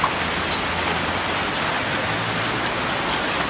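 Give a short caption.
Steady rain falling, with scattered drop ticks.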